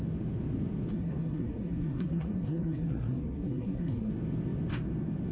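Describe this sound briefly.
Steady low roar of engine and airflow inside the cabin of an Airbus A330-300 climbing through cloud after takeoff.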